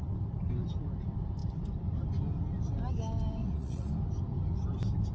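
Steady low rumble of a moving car heard from inside the cabin: road and engine noise. A short voice sounds about three seconds in.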